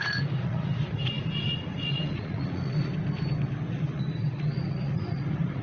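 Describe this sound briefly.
Steady low hum throughout.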